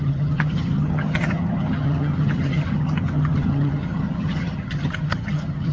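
Motorboat engines running steadily, a low hum with a slightly higher tone that drops out about four seconds in, and scattered light knocks on top.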